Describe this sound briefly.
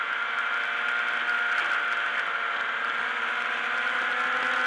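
Racing motorcycle engine heard from its own onboard camera.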